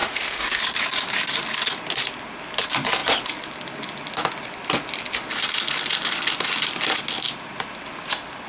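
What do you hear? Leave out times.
Small T8 Torx screwdriver working the screws out of an HP TC1100 tablet PC's casing: scattered sharp clicks and ticks of metal on metal and plastic.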